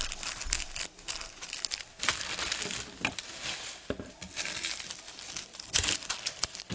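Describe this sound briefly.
A Topps Chrome trading-card pack wrapper crinkling and tearing as it is torn open by hand.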